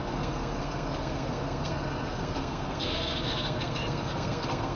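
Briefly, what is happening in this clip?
Steady low engine drone at an even pitch and level.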